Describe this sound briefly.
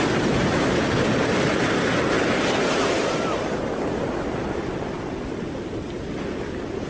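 Rushing noise of surf.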